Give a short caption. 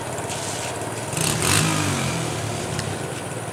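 ER9M electric train's traction equipment running with a loud whine that rises and falls over a strong hiss.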